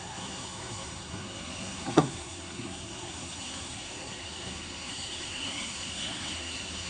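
Steady low background rumble with a faint hiss, and one short sharp sound about one and a half seconds in.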